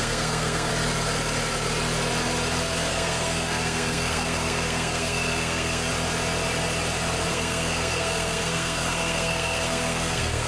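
Motorcycle engine held at raised revs for a high-RPM exhaust emission check, running steadily for about ten seconds, then dropping back to idle near the end as the throttle is released.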